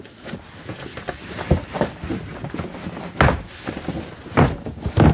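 Light rustling and small clicks, then three loud dull knocks in the second half as the dinette table top and seat cushions are moved and set down while the dinette is turned into a bed.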